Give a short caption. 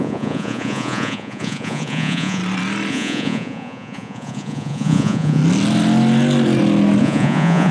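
Mega truck engines revving hard on a dirt race course, the pitch sweeping up and down again and again as the throttle is worked.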